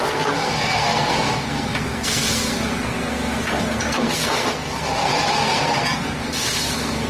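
Heavy metal-forming machine working exhaust-pipe parts. It hisses about every two seconds, four times in all, with a few sharp metal clanks and a steady hum underneath.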